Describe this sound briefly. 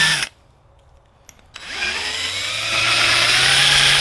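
Electric drill boring a small pilot hole through a metal handlebar riser clamp with a twist bit, in three runs.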